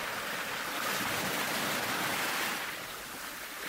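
A soft wash of noise that swells for about two seconds and then fades, like a wave washing up a shore.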